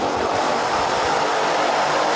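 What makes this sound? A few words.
turboprop aircraft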